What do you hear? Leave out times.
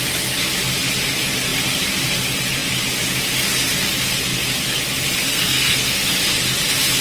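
Meat patties sizzling in hot oil in a frying pan, a steady, even hiss, with a faint low hum underneath.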